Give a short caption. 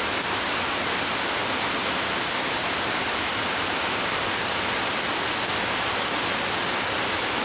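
Steady rainfall, an even hiss.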